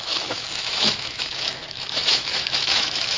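Clear plastic wrapping crinkling as it is handled and pulled open, irregular rustling with a few sharper crackles.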